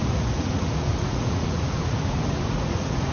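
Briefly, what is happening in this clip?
Compressed-air paint spray gun hissing steadily as it sprays paint onto car body panels.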